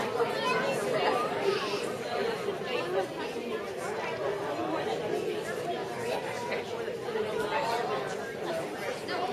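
Crowd chatter in a large hall: many children and adults talking at once, steady, with no single voice standing out.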